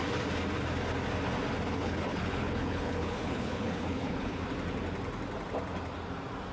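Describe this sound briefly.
KiHa 66 series diesel railcar passing close by, its diesel engine droning low along with the running noise of the train.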